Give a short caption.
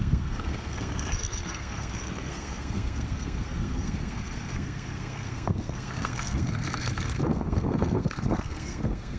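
Wind buffeting the microphone over the low rumble of a motorbike riding along a road.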